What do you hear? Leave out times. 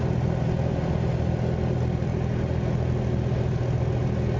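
Piston engines of a Lisunov Li-2, Shvetsov ASh-62IR nine-cylinder radials, running steadily at taxi power with their propellers turning: a loud, even drone with no change in revs.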